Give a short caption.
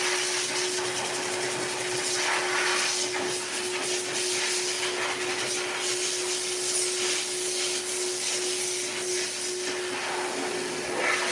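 K9 heavy-duty dog dryer blowing air through its hose into a Bernese mountain dog's thick coat: a loud, steady rush of air over a steady hum, swelling and easing a little as the nozzle is moved over the fur.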